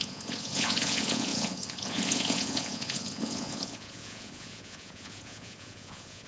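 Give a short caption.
Bathroom sink tap running, its water splashing into the basin and rising and falling in strength.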